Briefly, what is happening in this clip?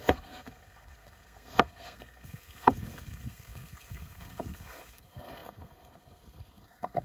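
Knife slicing eggplant into rounds on a wooden cutting board.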